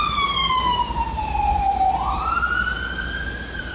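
Ambulance siren wailing faintly: its pitch slides slowly down for about two seconds, then sweeps back up.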